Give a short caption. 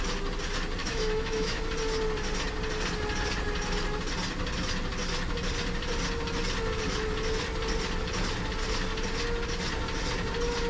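Shay geared steam locomotive running, heard from the cab: rapid, even exhaust chuffs with a steady wavering tone underneath.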